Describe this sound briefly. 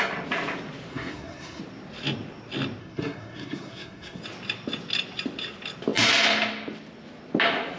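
Hand tools and metal parts being handled in a car workshop: scattered clicks and light knocks.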